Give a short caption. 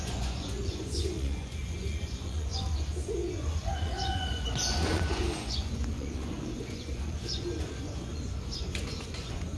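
Outdoor bird sounds: short chirps from small birds now and then, with doves cooing low, over a steady low rumble on the microphone and scattered soft clicks.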